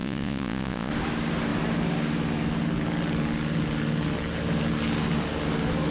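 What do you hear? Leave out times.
A steady engine drone, held on a few even pitches without rising or falling, over a continuous noisy wash.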